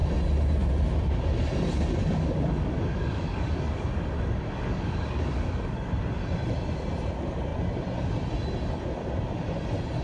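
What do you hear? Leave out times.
Loaded coal hopper cars of a heavy freight train rolling past.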